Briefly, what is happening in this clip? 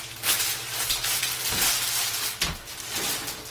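Rustling of plastic packaging being handled, in uneven bursts.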